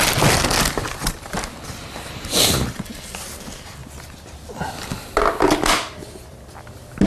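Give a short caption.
Cardboard box and clear plastic packaging rustling and crinkling as a compact radio is unpacked.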